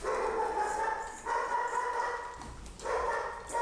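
A dog giving long, steady, drawn-out whining calls, four in a row: two of about a second each, then two shorter ones near the end.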